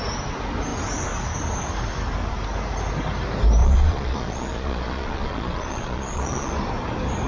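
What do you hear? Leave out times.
Street ambience: a steady hum of traffic.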